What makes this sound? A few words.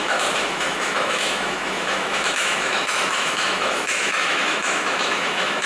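furniture leg foot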